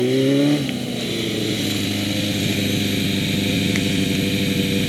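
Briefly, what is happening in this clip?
Suzuki Bandit motorcycle's inline-four engine running at low revs.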